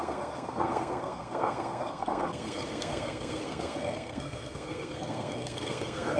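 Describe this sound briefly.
Hand-turned stone quern grinding popped corn and roasted grains into flour: a steady stone-on-stone grinding sound.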